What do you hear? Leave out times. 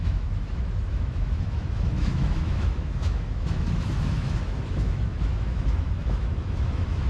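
Autorack freight cars rolling past close by: a steady rumble of steel wheels on rail.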